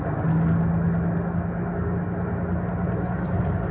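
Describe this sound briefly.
Fishing boat's engine running steadily and loudly.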